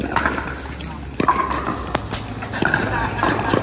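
A few sharp, scattered pops of pickleballs being struck by paddles and bouncing on the hard courts, with faint voices of players in the background.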